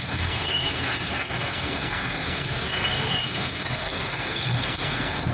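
Butter sizzling under bread slices frying on a hot tawa, a steady hiss that cuts off suddenly near the end.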